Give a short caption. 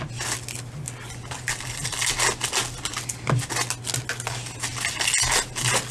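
Foil wrappers of 2017 Panini Chronicles baseball card packs being torn open and crinkled by hand: irregular crackly rustling.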